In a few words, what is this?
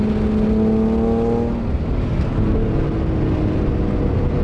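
car engine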